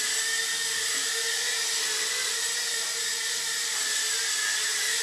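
Eachine E011 micro quadcopter's small brushed motors and guarded propellers whirring in flight: a steady, high-pitched buzzing whine that wavers slightly in pitch.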